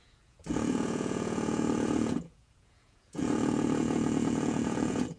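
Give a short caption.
A few clicks.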